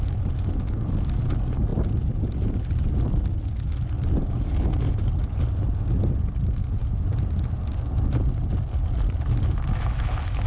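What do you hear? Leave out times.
Wind buffeting the microphone of a handlebar-mounted camera while riding, a steady low rumble.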